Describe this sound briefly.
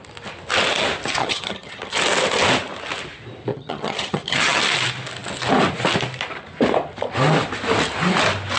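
Long cardboard rifle box being opened by hand: the lid is pulled up and slid off, with cardboard scraping and rustling in an irregular string of noisy bursts.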